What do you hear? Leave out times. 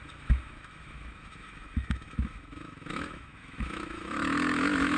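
Suzuki RM-Z450's four-stroke single-cylinder engine as the motocross bike is ridden over a rough dirt track, heard from a helmet camera: the throttle opens and closes again and again.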